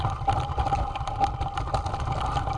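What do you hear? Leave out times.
Bike descending a rough, rocky dirt trail, heard from a camera mounted on it: a constant rumble of wind and tyres with a steady hum, broken by frequent sharp knocks and rattles as it goes over stones.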